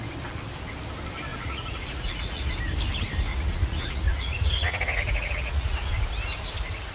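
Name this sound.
frog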